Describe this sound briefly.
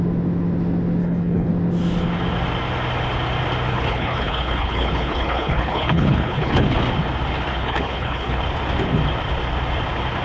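1984 Peterbilt 362 cabover's diesel engine running steadily, with a steady high whine over its low rumble.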